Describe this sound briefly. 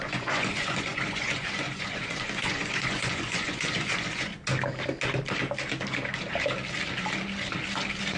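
Hand-whisking a runny egg and yogurt batter in a plastic mixing bowl. The whisk clicks rapidly against the bowl over a wet sloshing sound.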